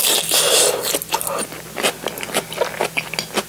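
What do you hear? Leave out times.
Close-miked eating: crunchy bites into breaded crab cream croquettes.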